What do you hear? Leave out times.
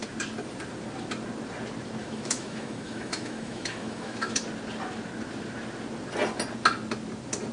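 Irregular small metal clicks and taps as Allen keys and screws are picked up and worked on a 3D printer's frame during assembly.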